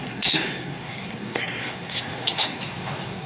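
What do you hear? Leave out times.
Metal scissors tapping and scraping against an immersion water-heater element in a steel pot of water.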